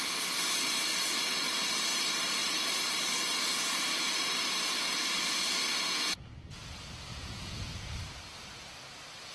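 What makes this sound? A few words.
steam locomotive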